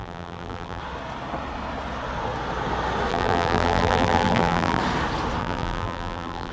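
A car passing close by, its engine and tyre noise swelling to a peak about halfway through and then fading away.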